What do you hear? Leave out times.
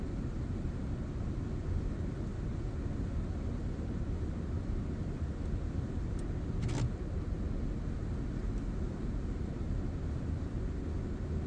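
Steady low rumble of a car driving on a wet road, heard inside the cabin: tyre and engine noise.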